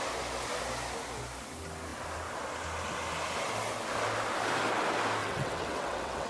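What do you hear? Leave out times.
Small Caribbean waves breaking and washing up onto a sandy beach, the surf swelling and fading in a few slow surges.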